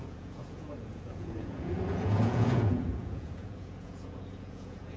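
Water rushing into a canal lock chamber through openings in the upstream wall as the lock fills, over the steady low hum of a tour boat's idling engine. A louder swell rises and fades about one and a half to two and a half seconds in.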